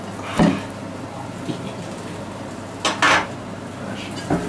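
Metal fork and a whole smoked chicken knocking against a ceramic plate: a few short clinks and clatters. The longest and loudest rattle comes past the middle, and another pair comes near the end.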